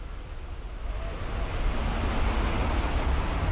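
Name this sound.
rumble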